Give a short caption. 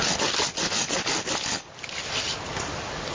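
Hand saw cutting through a plank of dry, weathered log wood in rapid, even back-and-forth strokes.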